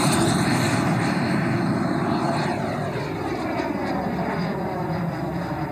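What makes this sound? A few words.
electric ducted fan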